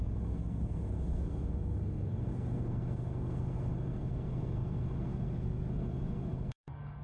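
Steady low drone of a Dodge Ram 3500's Cummins turbodiesel inline-six, heard from inside the cab as the truck drives slowly. The sound cuts off abruptly near the end.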